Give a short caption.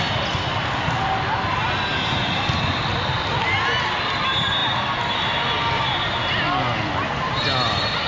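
Busy volleyball hall din: many overlapping voices of players and spectators, short sneaker squeaks on the sport court, and scattered thuds of volleyballs being hit and bounced, all echoing in a large hall.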